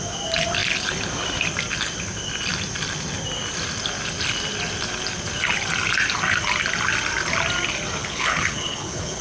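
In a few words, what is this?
fuel pouring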